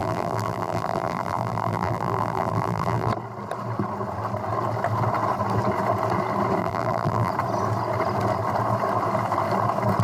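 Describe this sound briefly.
Mountain bike rolling downhill on a rough, wet track: a steady rush of tyre and wind noise on the bike-mounted camera, with small rattles from the bike.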